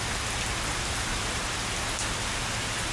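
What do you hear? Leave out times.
Steady rain falling on a grass lawn, with scattered separate drop ticks and a low rumble underneath.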